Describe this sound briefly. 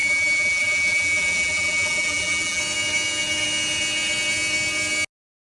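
CNC router spindle running with a steady high whine over a hiss, at an even level.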